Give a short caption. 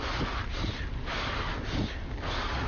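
Wind buffeting the microphone on a fast mountain-bike descent: a constant heavy rumble.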